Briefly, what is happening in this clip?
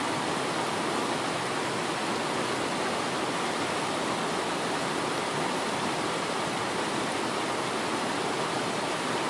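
Waterfall: a steady, even rushing of falling water that does not change in level.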